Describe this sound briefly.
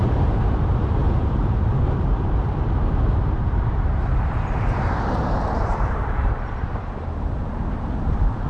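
A car driving along a road.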